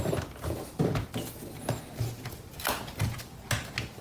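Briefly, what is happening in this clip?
Hard plastic clicking and tapping as the Ableton Push 2's top cover is pressed down and snapped back onto the controller's chassis.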